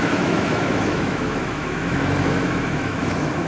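A motor vehicle's engine running steadily: a low hum under a wash of noise.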